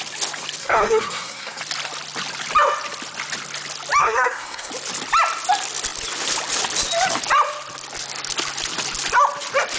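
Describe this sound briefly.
Dogs wading and splashing in a plastic kiddie pool, the water hissing and sloshing steadily.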